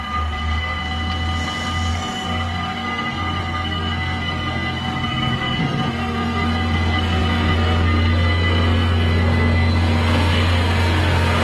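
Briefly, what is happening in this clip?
Dutch level-crossing bells ringing steadily while a Stadler GTW diesel multiple unit approaches and passes over the crossing.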